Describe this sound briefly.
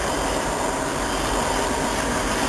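Double-stack container freight train rolling past, a steady rumble and rush of its wheels on the rails.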